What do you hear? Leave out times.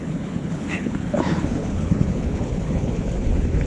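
Wind buffeting the microphone outdoors, a steady low rumble.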